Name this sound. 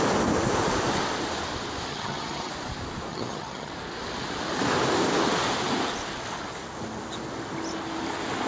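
ocean surf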